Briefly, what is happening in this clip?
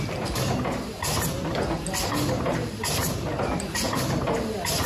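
Mill steam engine running.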